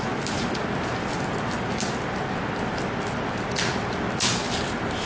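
Scattered crinkles and clicks from a plastic-and-foil wrapped umaibo corn puff stick being handled and broken, with two sharper cracks a little after halfway, over a steady hiss.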